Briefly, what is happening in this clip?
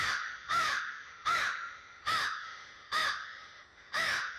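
Crows cawing: quick runs of four or five harsh caws with short pauses between them.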